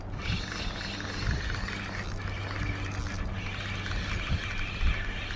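Motorboat engines humming steadily, with water and wind noise.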